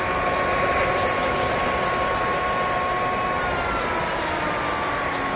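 Outdoor warning siren sounding a steady multi-tone wail during a siren test, its pitch starting to fall about three and a half seconds in as it begins to wind down, under a loud steady rush of noise.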